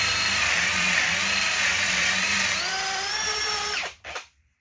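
Cordless drill boring a 35 mm hinge-cup hole through a Kreg concealed-hinge jig into a red oak cabinet door: a steady motor whine with the bit cutting, rising in pitch near the end of about four seconds of drilling before it stops. Then two short restarts of the drill.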